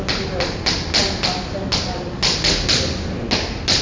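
Chalk writing on a blackboard: about a dozen sharp, irregular taps and clicks as the chalk strikes the board, forming letters of an equation.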